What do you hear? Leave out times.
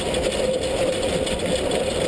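Steam locomotive S 33-037 running along the line, heard close up from its side: a loud, steady rush of running gear, wheels on rail and air, with a steady mid-pitched hum throughout.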